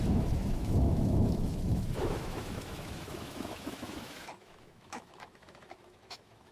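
Deep thunder-like rumble in two swells that fades away about four seconds in, followed by near quiet with a few faint clicks.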